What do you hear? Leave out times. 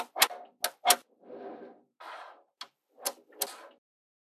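Small magnetic balls clicking sharply as they snap onto one another, about a dozen irregularly spaced clicks, with softer rattling as balls are shifted and rolled in between.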